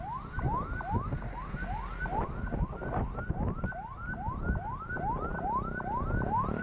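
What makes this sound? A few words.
siren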